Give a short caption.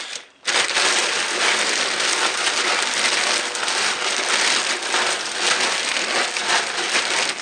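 Dry cat kibble, coated in a moist rutin mix, being shaken and tumbled inside a plastic zip-top bag: a steady rattling rustle with the bag crinkling.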